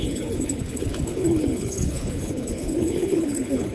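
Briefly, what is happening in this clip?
A flock of domestic pigeons cooing, many overlapping coos.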